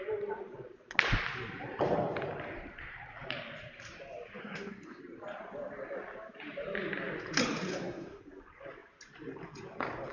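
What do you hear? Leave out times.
Steel pétanque boules landing on a gravel court and knocking against one another: a few sharp metallic clacks.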